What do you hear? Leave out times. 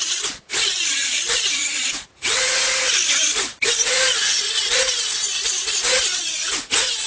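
Handheld rotary tool with a cutoff wheel cutting a small machined metal ring clamped in a vise. It runs in several bursts with short stops between them, its high whine dipping and wavering as the wheel bites into the metal.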